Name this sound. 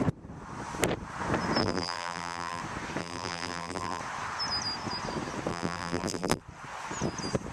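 wind noise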